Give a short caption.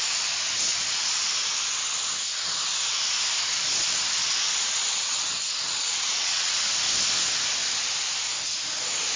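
Gravity-feed compressed-air spray gun spraying lacquer.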